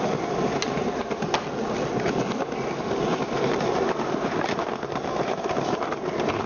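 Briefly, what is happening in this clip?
Skateboard wheels rolling over pavement: a steady, loud rumble broken by a few sharp clicks.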